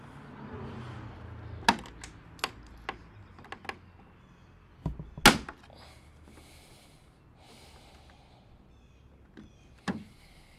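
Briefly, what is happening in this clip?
Plastic lower headlight trim being worked off a 2021 Ram 2500 by hand, its retaining clips snapping loose.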